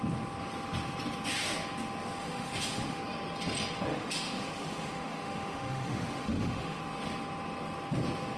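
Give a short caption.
Small plastic decoy gearbox parts being handled and fitted together by hand: scattered clicks and taps with short scraping rustles, over a steady background hum with a few held tones.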